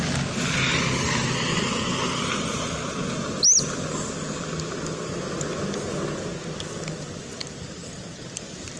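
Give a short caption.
Engine noise passing by, swelling and fading.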